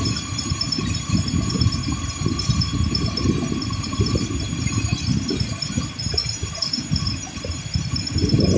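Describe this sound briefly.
Passenger boat's engine running steadily under a gusty low rumble of wind on the microphone, with a faint steady whine above it.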